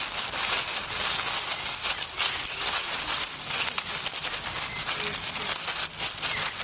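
Dry fallen leaves crackling and rustling without a break as two European moles scuffle and wrestle in the leaf litter.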